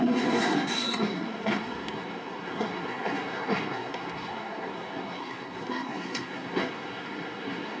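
Class 37 diesel locomotive and its coaches running away over jointed track, the train's rumble fading as it recedes, with a scatter of sharp wheel clicks over rail joints and pointwork.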